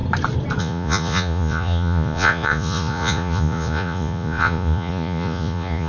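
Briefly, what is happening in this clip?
Eating by hand from ceramic bowls: scattered light clicks and clinks of fingers and food against the bowls, with chewing, over a steady low hum.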